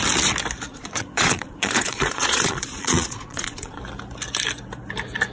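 Clear plastic bag crinkling and rustling as a ratcheting screwdriver is handled and pulled out of it, with scattered handling clicks and one sharper click about two and a half seconds in. It dies down near the end.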